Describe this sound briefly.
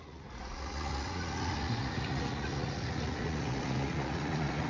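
Caterpillar D6 bulldozer's diesel engine running as the crawler drives, its steel tracks clattering.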